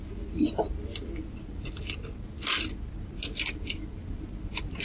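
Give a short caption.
Metal coins clinking and sliding against each other in a cash register drawer tray as a cat paws at them. There are several short jangles.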